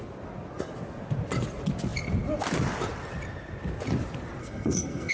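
Badminton shoes squeaking briefly on the court mat, mixed with scattered footfalls and sharp taps.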